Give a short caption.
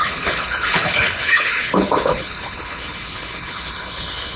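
Diced vegetables sizzling in hot oil in a metal pan while a metal spoon stirs them, clinking and scraping against the pan.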